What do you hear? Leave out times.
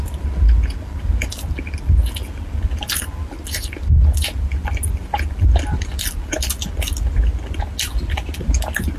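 Close-miked eating: a person biting and chewing a soft filled wrap, with many small sharp mouth clicks and wet chewing sounds.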